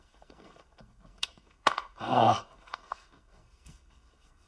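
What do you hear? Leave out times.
Scattered small clicks and rattles of hands fitting a plastic gauge pod and its cables onto a car's steering column.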